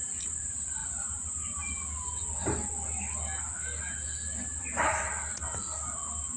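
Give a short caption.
Wailing siren.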